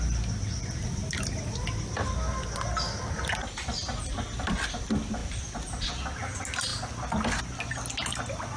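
Thick gel-like homemade liquid soap being scooped with a small plastic cup and poured back into a plastic basin: scattered wet plops and drips.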